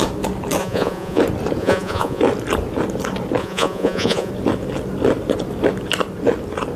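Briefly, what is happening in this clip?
Close-miked eating.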